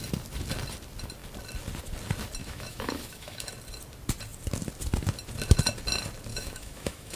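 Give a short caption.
Reformed gym chalk crumbled and crushed by hand into loose chalk powder: an irregular run of dry crunches and crackles.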